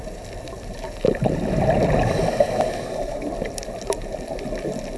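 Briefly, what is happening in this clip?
Aquarium water bubbling and gurgling steadily.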